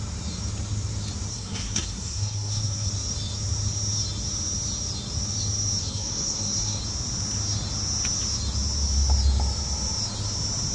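Crickets chirping in a high, even pulsing trill, about two pulses a second, over a low background rumble.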